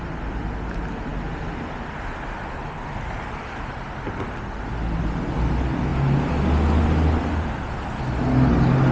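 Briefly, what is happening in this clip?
Continuous road traffic: cars on the bridge roadway over the steady drone of freeway traffic below.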